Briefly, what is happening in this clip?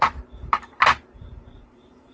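Scattered light clicks from handling a strip of lithium-ion cells and cable on a silicone work mat, over a steady high hiss.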